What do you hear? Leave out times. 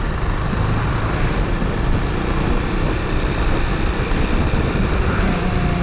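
Motorcycle riding through town traffic: steady low engine, road and wind noise on the bike-mounted camera's microphone.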